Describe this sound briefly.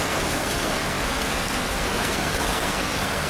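Steady rain falling.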